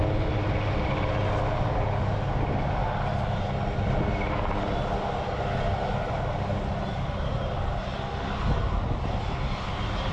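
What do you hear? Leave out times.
RAF Puma helicopter running on the ground, its engines and rotor making a steady, loud drone.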